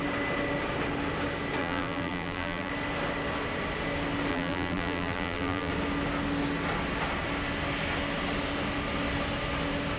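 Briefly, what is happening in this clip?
Jet airliner engines running at idle for taxiing: a steady, unbroken roar with a constant whine on top.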